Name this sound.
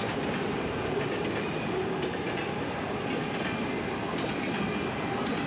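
freight train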